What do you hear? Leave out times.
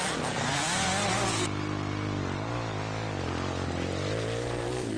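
Motocross bike engines revving as the riders race, the pitch rising and falling again and again with the throttle.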